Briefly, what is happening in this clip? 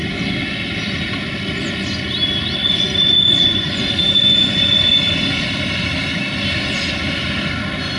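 Diesel engine of a 060-DA (LDE2100) diesel-electric locomotive running steadily as it draws a freight train slowly through the station.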